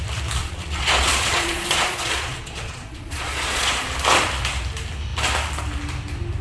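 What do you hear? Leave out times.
Hands rustling and crunching the plastic wrapped around a potted plant's soil, with scattered clicks and crackles over a low steady hum.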